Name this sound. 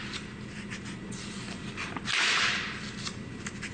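page turning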